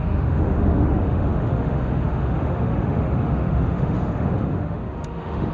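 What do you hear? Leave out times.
Airbus A321's twin jet engines at takeoff thrust.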